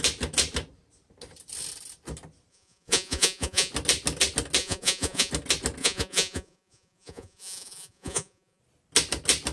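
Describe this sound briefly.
A 1924 Royal 10 manual upright typewriter being typed on: runs of rapid key strikes.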